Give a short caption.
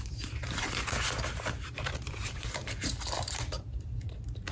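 Paper banknotes and cash envelopes being handled.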